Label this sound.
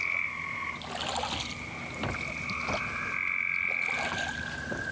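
frogs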